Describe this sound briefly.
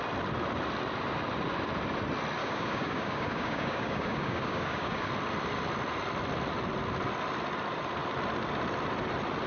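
Kubota M6040SU tractor's four-cylinder diesel engine running steadily under load as it pulls a cultivator through deep mud and water.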